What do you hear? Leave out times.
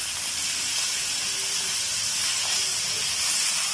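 Boneless chicken strips sizzling steadily in hot oil in a wok as they fry.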